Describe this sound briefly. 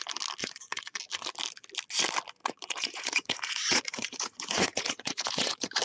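A foil trading-card pack being torn open and crinkled.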